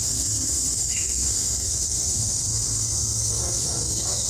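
A steady high-pitched buzz holds unchanged throughout over a low rumble, with faint voices near the end.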